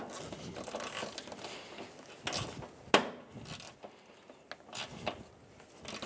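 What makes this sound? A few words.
hammer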